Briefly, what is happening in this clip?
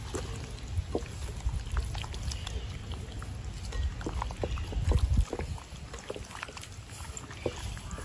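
Wet squelching and squishing of raw chicken drumsticks being mixed by hand in a bowl with a runny egg and spice marinade, in short irregular squishes and clicks.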